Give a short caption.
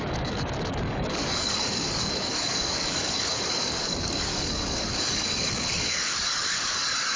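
Street luge urethane wheels rolling fast on asphalt, with wind rushing past: a steady rough roar.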